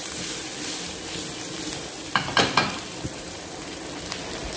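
Sliced onions and garlic sizzling steadily in butter in a wok as they are stirred, with a couple of clacks of the utensil against the pan a little past halfway.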